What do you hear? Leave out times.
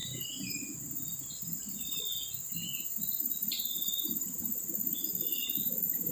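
Steady high-pitched insect drone with scattered short bird chirps. Under it, a louder low rumble swells and fades.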